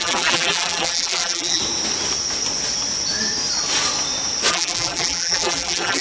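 A steady high-pitched insect drone, with footsteps and scuffs on rock at irregular intervals; the loudest steps come about half a second in.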